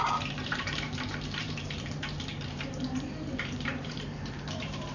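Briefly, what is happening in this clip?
Breadcrumbed, egg-coated mutton kebabs sizzling and crackling as they deep-fry in hot oil in a pan.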